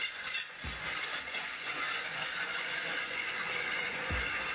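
Plate-loaded steel prowler sled pushed over asphalt: its skids scrape steadily and grittily while the weight plates clink and rattle, with a couple of dull low thumps.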